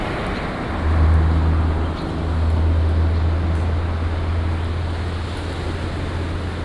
上多良部落, Taimali Township - Facing the sea
Road outside the station, Facing the sea, Bird cry, Traffic sound, early morning, Sound of the waves
Binaural recordings, Sony PCM D100+ Soundman OKM II
Taimali Township, Taitung County, Taiwan